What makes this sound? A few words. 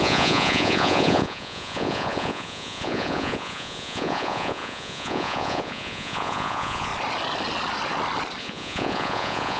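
plasma cutter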